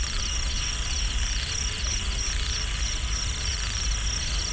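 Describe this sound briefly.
Night-time chorus of calling frogs and insects: a steady, rapidly pulsing high trill, over a low steady rumble.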